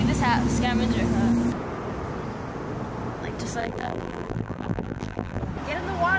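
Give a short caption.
Road traffic: cars running past on a street, with people's voices in the background.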